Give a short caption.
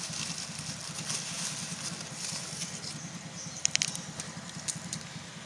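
A steady low rumble, like a motor running, under scattered light clicks.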